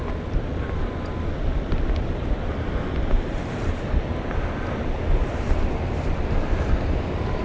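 Steady rushing noise with a heavy low rumble: wind buffeting the microphone, over the sound of water flowing out through the dam's outlet channel.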